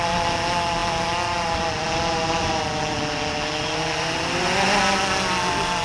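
Quadcopter's electric motors and propellers whining steadily in flight overhead, a layered hum whose pitch wavers slightly and rises briefly about four and a half seconds in before settling again.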